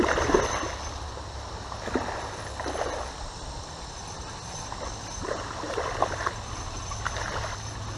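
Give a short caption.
A hooked largemouth bass thrashing and splashing at the water's surface as it is played in, in a string of irregular splashes.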